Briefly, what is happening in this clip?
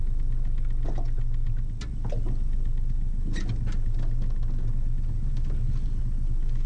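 Boat motor running steadily at trolling speed, a low even drone, with a few sharp knocks and clatter scattered over it.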